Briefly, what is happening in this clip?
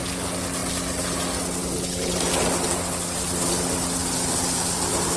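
Garden hose spraying water onto a pleated pool filter cartridge and the concrete beneath it.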